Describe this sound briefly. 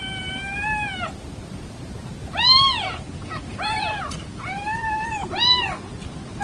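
Newborn kittens, about two days old, mewing.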